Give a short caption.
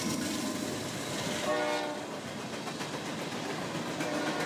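Norfolk Southern freight train, led by a GE D9-40CW and an EMD SD60, approaching and passing.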